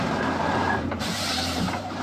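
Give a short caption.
Forestry harvester with a Waratah H414 head at work: the machine's engine runs steadily under hydraulic load.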